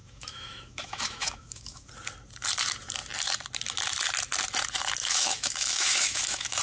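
Foil wrapper of an Upper Deck hockey card pack being torn open and crumpled by hand. A few faint crinkles come first, then dense, loud crackling tearing from about two and a half seconds in until just before the end.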